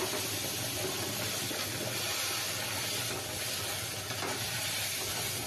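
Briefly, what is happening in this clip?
Hot water poured into ghee-roasted semolina and sugar in a hot metal kadhai, hissing and sizzling loudly as it turns to steam.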